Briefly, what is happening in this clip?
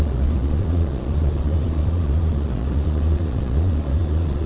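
Ryko Voyager II rollover car wash running alongside the car with its foam side brush spinning, heard from inside the car's cabin as a steady low rumble.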